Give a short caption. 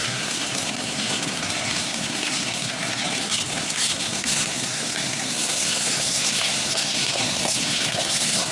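Chopped onions, tomatoes and green chillies sizzling in oil in a camping pot on a portable gas stove.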